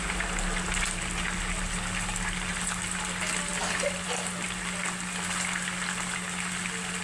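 Chicken pieces sizzling in oil and sauce in a frying pan: a steady crackling fry with scattered sharper pops and clicks. A steady low hum runs underneath.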